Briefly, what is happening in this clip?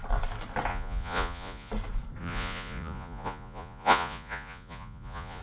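Hands handling and opening a cardboard Upper Deck hockey card blaster box and its packs: irregular rustling and scraping with a scatter of sharp clicks and taps, a few of them louder.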